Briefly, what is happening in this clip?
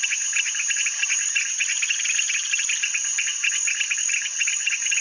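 Insect chorus.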